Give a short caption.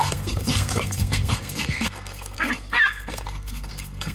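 Pomeranians yipping and whining excitedly while being led out on leashes.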